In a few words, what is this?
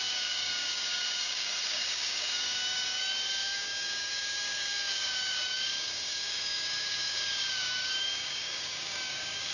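power tool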